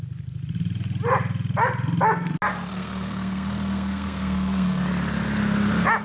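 Small four-wheeler (ATV) engine running steadily, with a dog barking at it in quick runs: three barks about a second in, and four more near the end.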